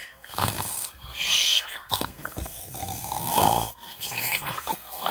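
Mock snoring: a person voicing sleeping plush toys, with irregular snoring and snorting breaths about once a second.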